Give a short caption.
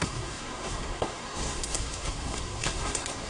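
Rocks knocking against each other as they are picked up and set down on stony ground.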